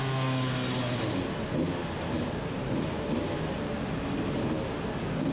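Beta RR200's single-cylinder two-stroke engine running under load on a chassis dyno. A steady, high engine note turns rough and uneven about half a second in, and the steady note returns near the end.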